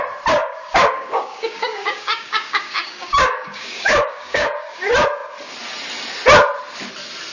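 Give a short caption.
Border collie barking over and over: about a dozen sharp barks.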